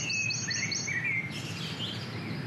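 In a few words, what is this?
songbird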